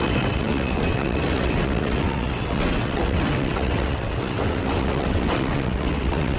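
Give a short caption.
New York City Subway R160 train running along an elevated steel structure.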